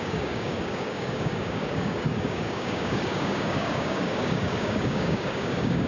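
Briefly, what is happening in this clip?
Sea surf: small waves breaking and washing up a sandy beach in a steady, continuous rush that swells and eases gently, with wind rumbling on the microphone.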